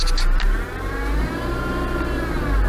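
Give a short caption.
Ford StreetKa's 1.6-litre four-cylinder engine heard from inside the cabin as the car pulls away.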